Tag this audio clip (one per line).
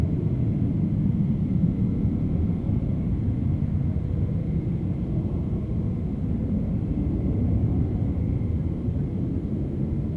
plane
aviation
military
fighter